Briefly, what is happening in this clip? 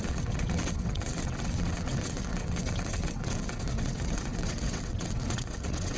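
Car driving over an unpaved dirt roadbed, heard from inside the cabin: a steady low engine and tyre rumble with scattered knocks and rattles from bumps.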